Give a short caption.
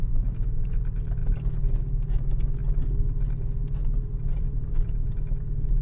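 Car driving.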